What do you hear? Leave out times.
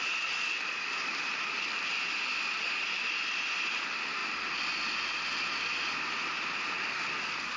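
Electric enduro motorcycle being ridden, its motor giving a steady whine that rises and falls slightly in pitch over noise from the ride.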